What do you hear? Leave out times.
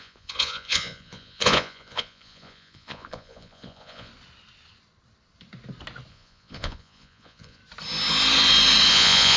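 Electric drill boring holes into the plastic top of a Solo Skiff's centre hatch through the swivel-seat mount base, in several runs of a steady whine.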